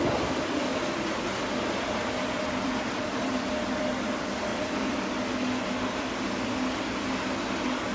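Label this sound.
blower fan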